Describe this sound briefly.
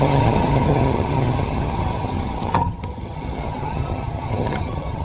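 Street traffic on wet pavement: a steady rumble of cars and tyres.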